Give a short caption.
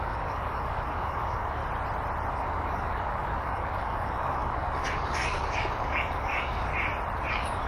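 Steady rush of water at a river weir pool.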